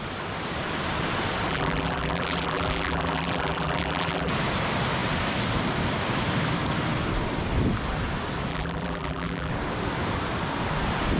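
White water of river rapids rushing over rock at the brink of a waterfall: a steady, even rush of water.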